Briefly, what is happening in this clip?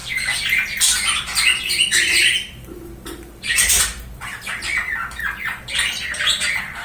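Steel oil ring being set into the bottom groove of a piston by hand: a run of light metallic clicks and scrapes.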